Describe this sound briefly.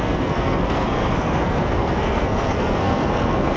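Steady tyre and wind noise from a car cruising at highway speed on concrete pavement.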